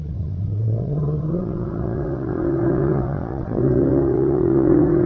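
BMW 540i Touring's V8, with test pipes in place of the secondary cats, an X-pipe and short glass-pack mufflers, accelerating hard through the gears of its swapped-in six-speed manual. The engine note climbs, breaks for an upshift about three seconds in, then climbs again.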